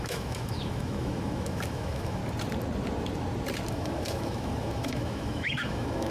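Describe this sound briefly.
Steady low rumble of distant road traffic, with scattered sharp ticks of house sparrows' beaks pecking seed on the feeder tray.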